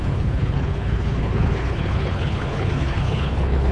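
Engine and road noise heard from aboard a moving open-sided passenger vehicle: a steady low engine drone under a rush of tyre and wind noise. A deeper engine hum swells near the end.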